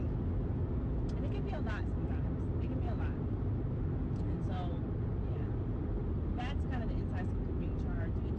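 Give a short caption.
Loud, steady road and engine noise inside a moving car's cabin, with a woman's voice talking faintly over it.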